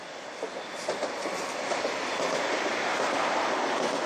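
Articulated Belgian coast tram (Kusttram) passing close by on its rails. A rolling rumble builds as it draws alongside, with sharp wheel clicks on the track, several in quick pairs.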